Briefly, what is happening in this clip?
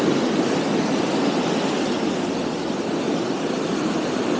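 Sea surf breaking and washing up a sandy beach: a steady rushing noise that slowly swells and eases.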